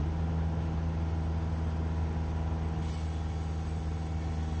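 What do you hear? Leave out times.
Band sawmill engine idling with a low, rough rumble.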